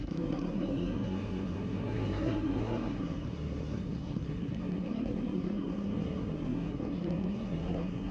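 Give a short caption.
Yamaha dirt bike engine running under load, its pitch rising and falling with the throttle as it rides over rock.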